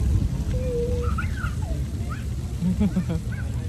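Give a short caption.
Splash pad ambience: a steady low rumbling noise with water running, and a few short, distant children's voices and calls.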